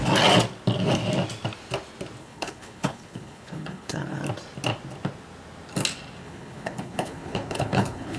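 Small metal and plastic parts of a camcorder tape mechanism clicking, rattling and scraping as the mechanism is handled and worked apart with a screwdriver. There are scattered sharp clicks throughout, and a busier scraping rattle between about half a second and a second in.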